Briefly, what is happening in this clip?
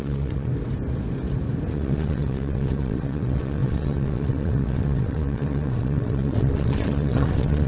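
2011 Toyota Vitz's three-cylinder engine pulling the car along under load at around 1,500 to 2,000 rpm, mixed with road noise and heard from inside the cabin.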